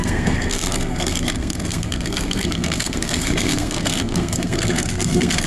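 Thin plastic bag crinkling and rustling in the hands as a new gear is unwrapped, with irregular crackles throughout, over a steady low background rumble.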